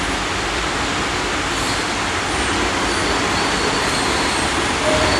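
Steady, even rushing background noise with no voice, like a room's air conditioning or fan heard through the recitation microphone.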